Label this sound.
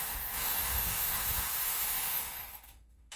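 power ratchet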